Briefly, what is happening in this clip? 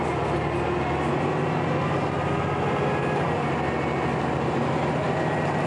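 Scania L94UB single-deck bus heard from inside the saloon while under way: the diesel engine runs steadily, with a faint whine from its ZF automatic gearbox climbing slowly in pitch as the bus gathers speed.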